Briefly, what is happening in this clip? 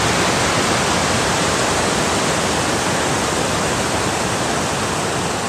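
Water rushing over a dam spillway into a churning pool below.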